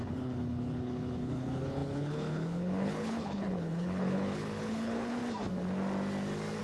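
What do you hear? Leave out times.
Engine of a Nissan S15 Silvia race car at full effort, heard from inside the cabin. Its pitch climbs and drops again and again as the driver accelerates out of corners, lifts and changes gear.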